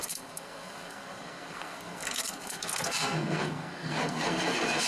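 Keys rattling at the ignition of a 1993 Chevy C1500 pickup, then its 350 TBI V8 cranking and catching near the end. The battery is run down and is getting help to start the engine.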